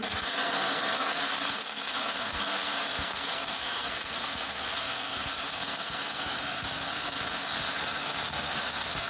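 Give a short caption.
Cigweld WeldSkill 185 gas-shielded MIG welder arc welding steel.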